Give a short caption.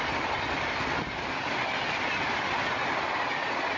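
Indian Railways WDP4 diesel locomotive's air horn sounding one long blast.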